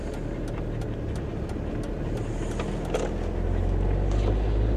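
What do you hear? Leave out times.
Camping-car being driven slowly, with engine and road noise heard from inside the cab.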